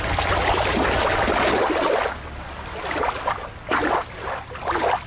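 Water splashing and sloshing as a hand dunks and swishes a toy starfish in shallow water, for about two seconds; then quieter, scattered soft water swishes.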